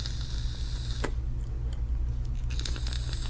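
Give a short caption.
Long draws on an e-cigarette tube mod with a cartomizer.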